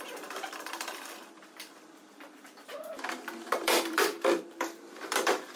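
Plastic rear bumper cover of a BMW E90 being pulled off by hand: from about three seconds in, a run of loud sharp cracks and pops as its retaining clips let go. The bumper is resisting being pulled free. Before that there are only faint rustles and creaks.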